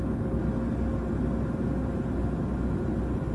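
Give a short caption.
Jet airliner cabin noise: a steady drone of engines and rushing air, with a constant low hum running through it.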